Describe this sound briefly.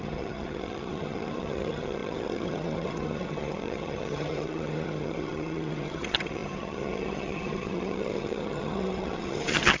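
Jet ski engine running steadily at high revs, driving water up the hose to a flyboard, over a wash of rushing water.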